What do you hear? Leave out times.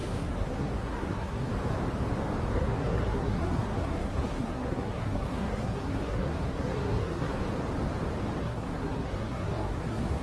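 Steady roar of gale wind and heavy surf, with a few louder hissing surges of breaking waves.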